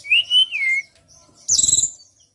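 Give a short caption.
Hill blue flycatcher (tledekan gunung) singing short phrases of sharp chirps and slurred whistles, with pauses between phrases. A few sharp clicks fall between the phrases.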